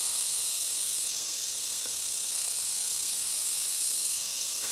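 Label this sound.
hiss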